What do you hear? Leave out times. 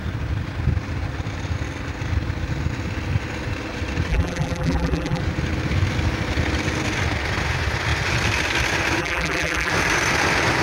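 Class 37 diesel-electric locomotive approaching and passing close by.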